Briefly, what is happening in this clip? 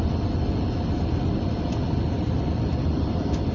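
Mercedes-Benz O500 RSD coach running, its engine and road noise heard from inside the passenger cabin as a steady low rumble.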